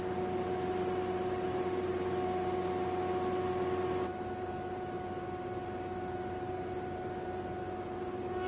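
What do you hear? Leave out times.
Woodworking thickness planer switched on.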